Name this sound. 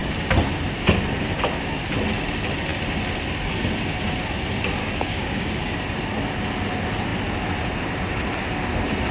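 escalator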